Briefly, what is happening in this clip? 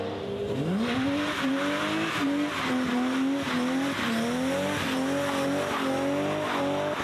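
Modified BMW M cars revving and accelerating hard in a run of short clips, the engine pitch climbing and dropping through gear changes. In the last part, a BMW E30's engine revs bounce up and down in quick succession while its rear tyres squeal in a burnout.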